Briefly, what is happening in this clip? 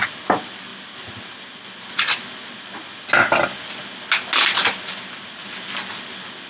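Kitchen handling noises: a carving knife drawn from a wooden knife block and set down on a wooden cutting board, and the plastic wrap of a chicken-thigh tray handled and pulled open.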